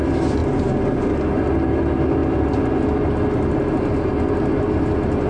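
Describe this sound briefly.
Caterpillar C9 ACERT diesel engine of a 2003 Neoplan AN459 articulated bus, heard from inside the bus, running steadily under way with a deep drone.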